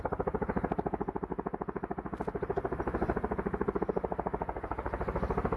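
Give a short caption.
Boeing CH-47 Chinook tandem-rotor helicopter approaching in flight, its rotors giving a fast, steady beating pulse.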